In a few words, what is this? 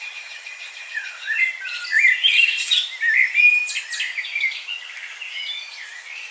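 bird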